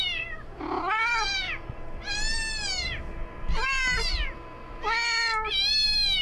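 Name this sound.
cat meow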